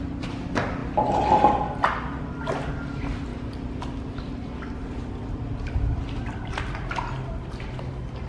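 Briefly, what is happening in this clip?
Water splashing and dripping in a plastic basin as a coarse natural whetstone is scrubbed clean by hand with a sponge.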